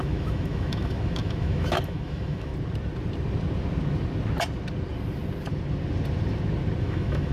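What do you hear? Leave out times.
A few light clicks and knocks as a car battery and its terminal clamps are handled.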